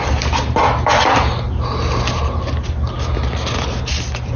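Trading cards being handled and slid against one another, with two short rustles about a second in, then faint handling over a steady low hum.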